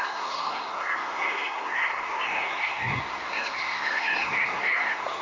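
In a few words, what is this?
songbird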